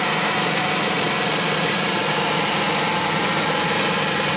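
Electric blender motor running steadily, a loud, even whir as it mixes an iced cappuccino drink.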